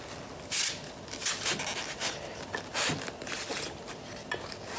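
Cardboard packaging of a set of throwing knives being handled and slid open: a few short, faint scrapes and rustles of card rubbing on card.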